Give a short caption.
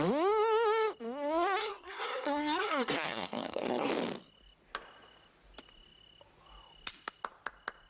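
Long, drawn-out comic farts whose pitch wobbles quickly.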